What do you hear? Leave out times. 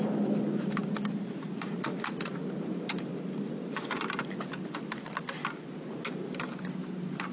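Plastic clicking and rattling of an interactive dog puzzle toy as a dog noses and slides its rods to uncover the treat pots. The clicks come in irregular clusters.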